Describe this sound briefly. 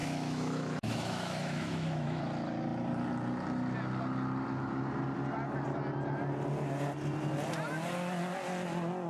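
Off-road race truck engine revving hard, its pitch rising and falling as the truck accelerates and jumps over the dirt track.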